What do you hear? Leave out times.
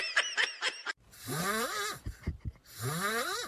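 A person laughing and giggling in quick repeated bursts.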